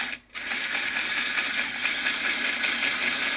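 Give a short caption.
Bachmann 4-8-4 model steam locomotive's small electric motor and gear drive running along the track. A few short spurts come first.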